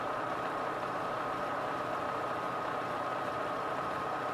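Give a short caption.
Milling machine running in reverse, with a steady high whine, while a flipped-around single-point cutter turns a round boss on a square metal block.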